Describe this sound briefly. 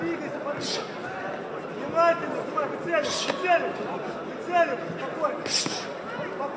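Voices of cornermen and spectators shouting during a kickboxing bout.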